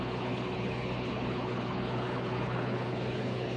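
Steady mechanical drone of running machinery: a constant low hum with an even noisy wash over it, unchanging in pitch and level.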